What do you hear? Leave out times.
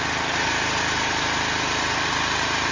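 Steady mechanical drone of running machinery, engine-like, with a few steady whining tones over a noisy hum; it does not change.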